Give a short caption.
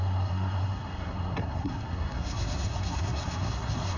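A wooden axe handle sanded by hand with sandpaper, a continuous scratchy rubbing, as its old surface is taken back during restoration. A few short sharp knocks cut through it.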